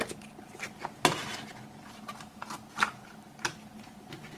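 A plastic CD jewel case and its paper booklet being handled: a scattered series of light clicks and taps, the sharpest about a second in.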